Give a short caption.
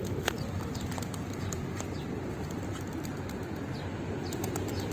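A flock of feral pigeons feeding at close range: low cooing, wings flapping as birds shuffle and take off, and scattered sharp clicks.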